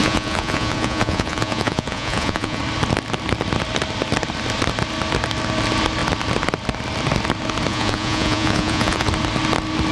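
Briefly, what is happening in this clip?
Boeing 777-300 turbofan engines running at low taxi thrust: a steady jet whine made of several held tones over a rushing hiss, with fine crackling throughout.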